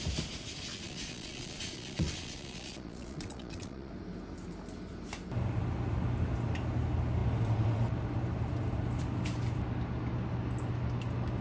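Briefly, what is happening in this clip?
Knife work on a wooden cutting board: scattered sharp knocks and small snaps as green beans are trimmed and tilapia fillets are cut.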